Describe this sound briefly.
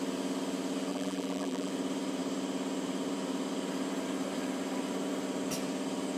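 CNC router with an automatic tool changer running, a steady hum of several even tones while its spindle head travels toward the tool rack.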